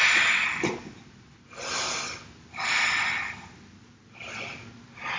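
A woman breathing audibly while holding a standing yoga balance pose: one long breath, then four shorter breaths. A single sharp click comes about half a second in.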